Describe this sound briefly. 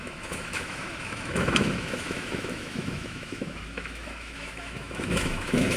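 Excavator demolishing a brick building: its engine running while masonry crashes down.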